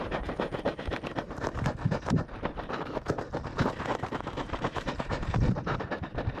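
Running footsteps crunching on a gravel road, with knocks and rustle from a body-worn camera bouncing with each stride: an irregular patter of ticks and dull thuds.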